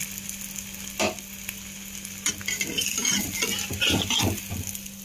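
An egg omelette sizzling in hot oil in a kadai. A metal spatula knocks once about a second in, then scrapes and clatters against the pan through the second half as it is worked under the omelette.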